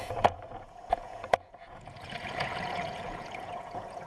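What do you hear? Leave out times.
Scuba diver breathing through a regulator underwater.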